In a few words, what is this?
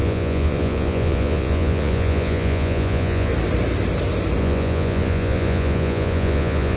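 rumble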